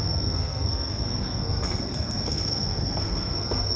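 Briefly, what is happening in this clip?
Insects singing in one unbroken, high-pitched, steady drone, with a low rumble beneath.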